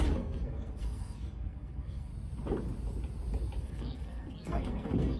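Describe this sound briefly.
Racing karts on wheeled stands being rolled up a metal ramp into an enclosed trailer.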